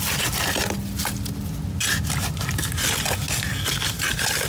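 Digging in soil around a cut pool pipe: irregular scraping and crunching strokes as the dirt is dug out to make room for a pipe coupling.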